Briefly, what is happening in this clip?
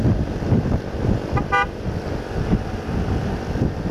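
Motorcycle riding in traffic, heard through a helmet-mounted external mic: steady wind buffeting over the engine's running.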